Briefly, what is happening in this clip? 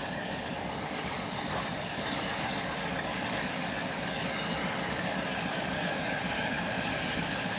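Steady engine drone of a sailing yacht under way, mixed with rushing wind and water noise.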